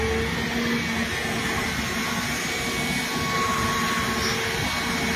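Volvo EW160E wheeled excavator running steadily: an even whooshing engine and fan noise with a faint whine through it.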